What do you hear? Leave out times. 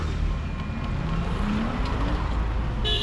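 Steady road and wind rumble from riding in an open electric rickshaw (toto).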